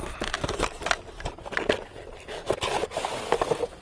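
A cardboard toy box being opened by hand, with a run of small clicks, scrapes and rustles as the flaps are pulled and the plastic tray inside crinkles.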